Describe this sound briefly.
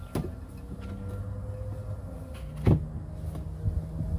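Hard plastic parts of an Aerobin compost bin being handled and fitted together: scattered clicks, rattles and knocks.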